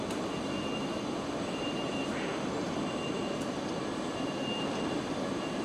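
Steady machinery noise of a car assembly plant, an even rushing hum with a faint high tone that comes and goes.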